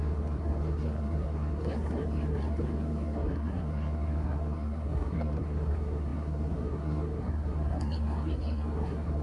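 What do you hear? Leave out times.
Loud, steady low drone of a moving vehicle heard from inside its cabin, with faint voices over it.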